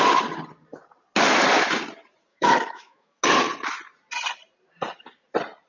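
Badminton rally: a string of sharp racket hits on the shuttlecock, roughly one a second, each dying away in an echo off the hard walls.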